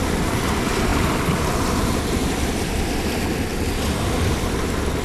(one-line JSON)
{"title": "Grand-Couronne, France - Boat on the Seine river", "date": "2016-09-18 22:00:00", "description": "By night, the Viking Kadlin boat is passing by on the Seine river.", "latitude": "49.36", "longitude": "0.98", "altitude": "3", "timezone": "Europe/Paris"}